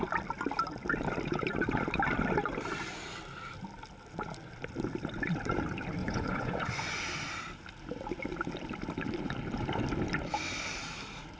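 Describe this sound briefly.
A scuba diver breathing through a regulator, heard underwater.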